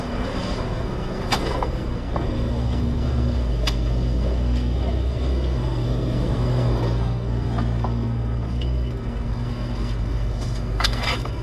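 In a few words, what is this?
cycling noise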